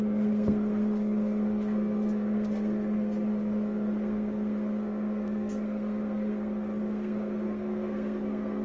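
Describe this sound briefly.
Steady low electrical or motor hum with one strong tone and a fainter higher one over a soft whir, slowly fading.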